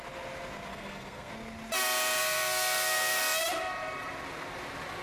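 ICE 1 power car's Makrofon air horn sounding one long blast of just under two seconds, starting about two seconds in, as the train rolls into the platform. Before and after the blast, the train's running noise and a faint motor whine are heard.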